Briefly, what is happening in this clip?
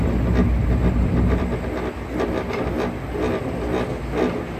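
Cabriolet chairlift running, heard from a riding cabin.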